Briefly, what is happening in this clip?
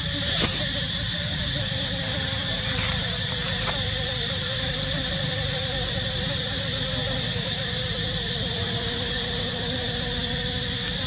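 Steady buzzing drone of forest insects.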